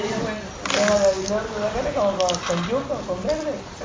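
People talking indistinctly, their words not made out.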